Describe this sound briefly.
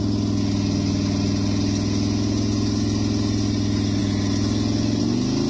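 1976 Lincoln Mark IV's 460 big-block V8 through straight-piped true dual exhausts, held at high revs in a long burnout.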